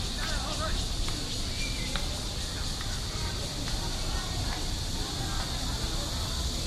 延平公園, Taoyuan Dist. - walking in the Park
walking in the Park, Cicada cry, traffic sound